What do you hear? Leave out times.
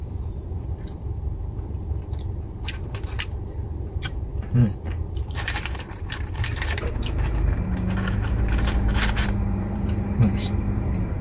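Close-up eating sounds of fried chicken dipped in sauce: chewing and crunching with wet mouth clicks, thicker in two stretches, over a low steady rumble.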